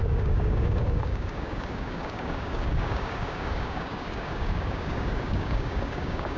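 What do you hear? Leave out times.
Wind buffeting the camera microphone.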